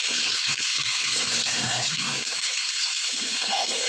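Thin potato slices deep-frying in hot oil in a metal pan, a steady sizzle full of tiny crackling pops. A metal utensil stirs them through the oil during the first couple of seconds.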